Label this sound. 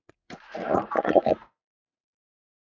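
phone audio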